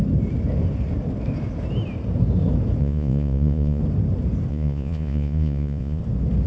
Sound effects > Natural elements and explosions
Summer Storm in Sicilian Countryside
nature, wind, sicilia, thunder, field-recording, storm, birds